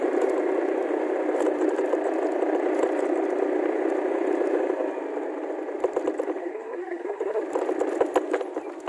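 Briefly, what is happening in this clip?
Motorcycle tricycle's small engine running as it rides over a rough dirt road, with the frame rattling and clattering over the bumps.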